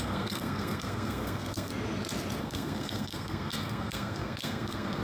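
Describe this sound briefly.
Irregular light clicks and taps from small plastic parts and a cardboard kit box being handled, about fifteen over the stretch, scattered unevenly.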